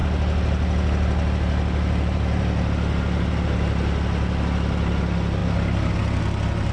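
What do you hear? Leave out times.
Diesel engine of a U445 DT 4x4 tractor running steadily under load while it pulls a rotary tiller through garden soil, heard from the driver's seat in the cab.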